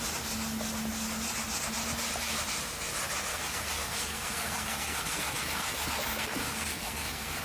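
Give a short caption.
Handheld whiteboard eraser rubbing across a whiteboard in repeated wiping strokes, wiping off marker writing.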